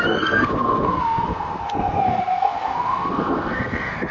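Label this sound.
ambulance siren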